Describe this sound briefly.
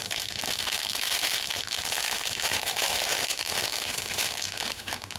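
Clear plastic packaging bag crinkling and crackling as hands handle it and work it open.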